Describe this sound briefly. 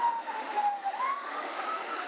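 A siren wailing.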